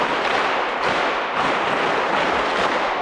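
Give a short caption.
A crowd of girls applauding, a dense steady clapping with louder claps coming in a loose beat.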